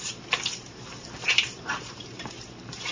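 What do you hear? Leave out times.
Bare hands squishing and kneading a wet mixture of raw ground beef, egg and tomato soup in a glass bowl: faint, irregular squelches and smacks.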